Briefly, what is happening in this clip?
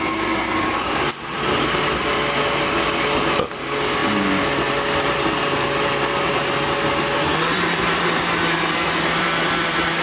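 KitchenAid stand mixer's motor running steadily while it beats instant chocolate pudding until it thickens.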